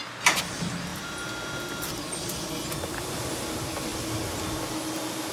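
A single sharp click, then the steady whir of data-centre cooling and ventilation fans, with a low steady hum coming in about halfway through.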